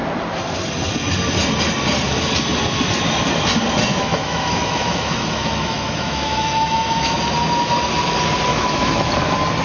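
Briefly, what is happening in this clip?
Tatra trams running past on street track, several passes in a row. The electric traction motors whine, rising and falling in pitch as the trams pull away and slow, over the rumble of the wheels on the rails.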